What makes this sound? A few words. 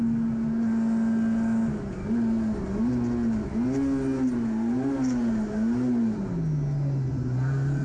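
car engine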